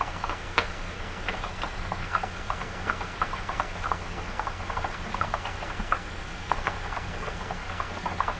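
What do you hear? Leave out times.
Typing on a mechanical keyboard with lubed silent red linear switches fitted with light 20 g actuation / 25 g bottom-out springs: a steady, fast patter of keystrokes.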